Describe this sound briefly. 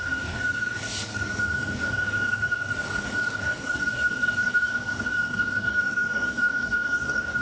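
Norfolk Southern diesel freight train passing close by, with a steady low rumble.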